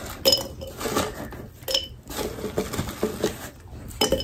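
Small Valentine candies dropped one at a time into a glass jar, making a few faint, scattered clinks and taps.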